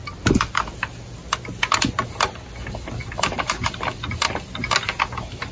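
Irregular light clicks and taps as a Sunbeam 3035 steam iron is pressed and moved over folded cotton fabric on an ironing board.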